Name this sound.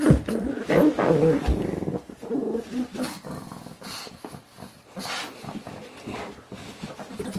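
dog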